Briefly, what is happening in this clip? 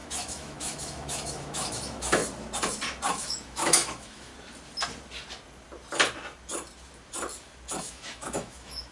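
Large fabric shears snipping through heavy upholstery fabric along a chalk line.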